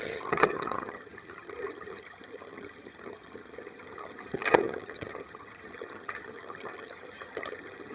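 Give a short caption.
Sailboat under way: water rushing along the hull with wind on the microphone, and a few sharp knocks of gear on deck.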